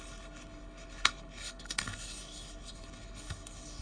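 Folded sheet of white paper being handled and creased flat: soft paper rustling, with a sharp click about a second in and a few lighter ticks after it.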